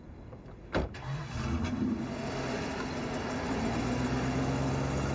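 A car door slams shut about half a second in. A vintage sedan's engine then starts and runs steadily as the car pulls away.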